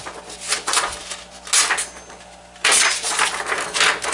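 A sheet of printer paper rustling and being sliced by a 12-inch carbon steel Sabatier chef's knife, in several short bursts, the loudest about three seconds in. It is a paper-cutting test of the blade's sharpness.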